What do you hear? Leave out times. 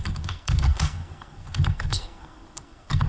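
Typing on a computer keyboard: quick runs of key clicks come in several bursts, with short pauses between them.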